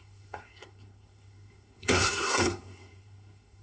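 A metal ladle scraping once against a steel pot while scooping tomato sauce, a short noisy scrape about two seconds in, over a faint low steady hum.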